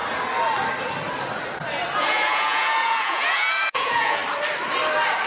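Live basketball game sound echoing in a gym: a ball dribbling on the hardwood court, sneakers squeaking, and players and spectators calling out. The sound drops out for an instant about three and a half seconds in, where two game clips are spliced together.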